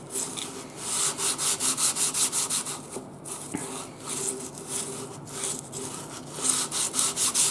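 Oiled wet sandpaper on a hand honing block, rubbed back and forth over a hydrostatic transmission casting to lap out wear grooves. The scratchy strokes come quickly, several a second, with a short lull a little past two and a half seconds in.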